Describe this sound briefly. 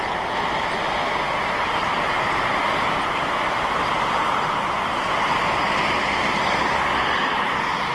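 Four GEnx-2B turbofans of a Boeing 747-8F freighter running at take-off thrust on the take-off roll.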